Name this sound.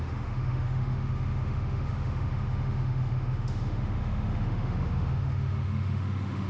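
diesel truck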